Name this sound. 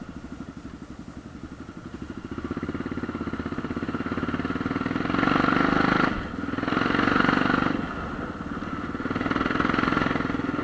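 motorcycle engine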